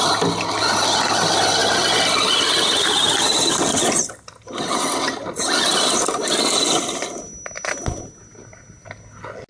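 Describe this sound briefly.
Electric 1/10-scale RC trucks driving through mud and water, their motors and gears whining and grinding, with clicks and knocks from the tyres and chassis.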